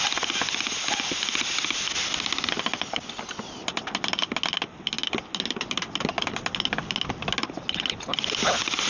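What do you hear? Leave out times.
Wooden mallet tapping a woodcarving gouge into a carved wood panel in quick, repeated strikes.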